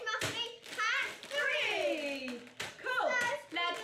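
A young girl and a woman talking excitedly, with one long exclamation sliding down in pitch in the middle. A few sharp clicks and crinkles of plastic bags of Lego pieces being handled on the table.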